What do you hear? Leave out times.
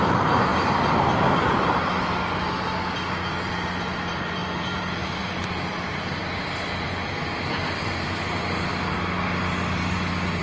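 MBTA diesel commuter rail train approaching slowly, giving a steady low hum.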